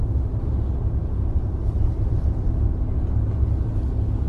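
A distant tugboat's engine hums steadily under a low rumble of wind on the microphone.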